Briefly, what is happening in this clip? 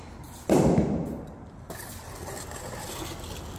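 A bowling ball dropped again and again onto shoe insoles on a concrete floor.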